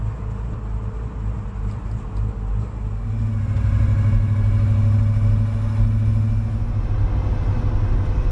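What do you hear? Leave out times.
A 1957 Chevrolet Bel Air's 350 V8 with headers and dual Flowmaster exhaust, heard from inside the cabin while driving. A deep exhaust rumble swells under throttle several times and eases off between.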